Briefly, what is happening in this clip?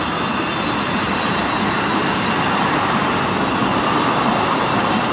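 Steady engine noise with a high whine, slowly growing louder.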